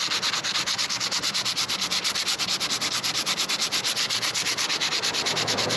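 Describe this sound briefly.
Hand sanding of a gel coat repair on a fibreglass boat hull.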